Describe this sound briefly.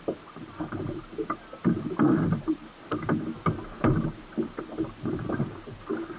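Water splashing and slapping against a waverunner-mounted action camera sitting low at the waterline.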